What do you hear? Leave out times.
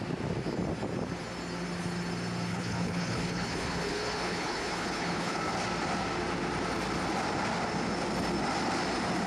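A Nippon Sharyo light rail train running through an underground station tunnel: a loud, steady rumble with a low motor hum.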